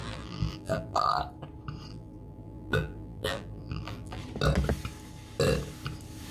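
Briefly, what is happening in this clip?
A woman burping over and over.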